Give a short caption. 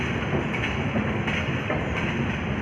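Train rolling out of a station, its wheels clacking over rail joints and points at an uneven pace over a steady rumble, heard from an open coach doorway.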